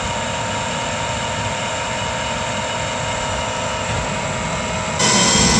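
Waste-oil burner firing on very low fuel and high air: a steady rush of blower air and flame with a faint steady hum. About five seconds in it changes to a louder, brighter rush.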